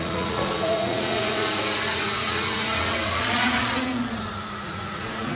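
Tricopter's three Scorpion 2208 brushless motors and propellers buzzing in flight. A rush of propeller noise swells about three seconds in, then eases.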